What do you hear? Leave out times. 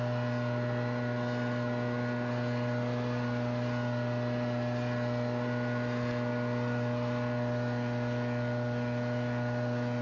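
Gas leaf blower engine running steadily at full throttle: a constant drone with airy hiss, holding the same pitch throughout.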